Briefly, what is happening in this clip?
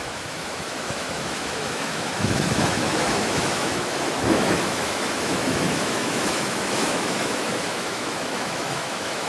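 Sea surf washing against a rocky shore, a steady rush that swells and eases, with some wind buffeting the microphone.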